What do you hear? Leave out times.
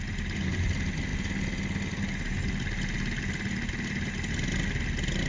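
Briggs & Stratton LO206 four-stroke kart engine idling close to the microphone.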